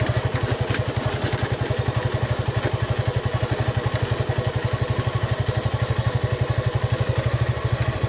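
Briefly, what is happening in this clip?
Motorcycle engine running steadily at an even speed, with a few short clicks and rattles.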